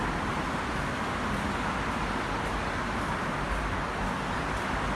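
Steady road traffic noise from passing cars, with a deeper rumble building near the end.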